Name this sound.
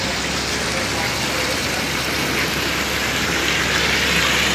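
traffic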